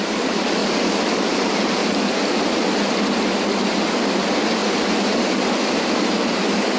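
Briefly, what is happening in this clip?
Small waterfall on a rocky river, the water rushing steadily over the rocks into a pool.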